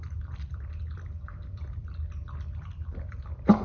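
Small dog lapping water from the plastic trough of a portable pet water bottle: a run of quick, soft, wet clicks. A single brief louder sound cuts in near the end.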